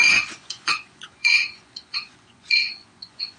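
A sharp clink with a high ringing tone, repeated about every half second or so by an echo delay, with the repeats mostly fading. Another sharp strike comes just at the end.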